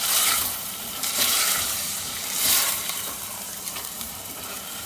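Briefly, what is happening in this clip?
Diced chicken breast sizzling in hot oil in a stainless steel pot while being stirred with a spatula.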